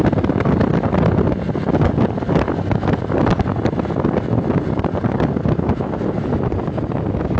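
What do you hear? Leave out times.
Wind buffeting the microphone while riding, a steady fluttering rush with road and vehicle noise beneath it.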